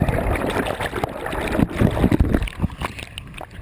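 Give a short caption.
Kayak capsizing into a fallen tree in river current: loud, continuous splashing and churning water with sharp jolts, partly heard from under the surface as muffled gurgling.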